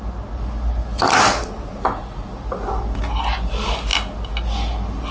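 Small plastic parts handled on a wooden table: one loud clatter about one and a half seconds in, a sharp click just after, then light clicks and rustles as a battery box and a red two-pin wire plug are moved about.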